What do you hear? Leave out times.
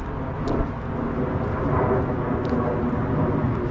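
Steady outdoor background rumble.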